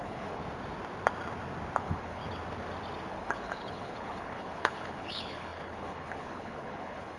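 Sharp clicks of croquet mallets striking balls, the loudest a little over half a second in and about four and a half seconds in, with a few fainter clicks between, over a steady outdoor hiss.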